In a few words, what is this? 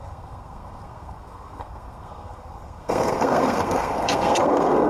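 skateboard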